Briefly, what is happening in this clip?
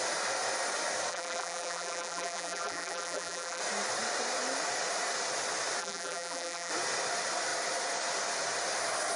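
Steady, loud white-noise hiss played to soothe a crying newborn.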